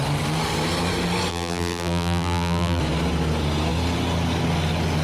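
Demolition derby minivan engines running hard, their pitch rising and falling as they rev and ease off, over a steady haze of noise.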